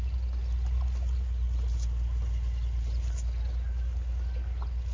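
Steady low rumble throughout, with a few brief high rustles as the cast net is handled.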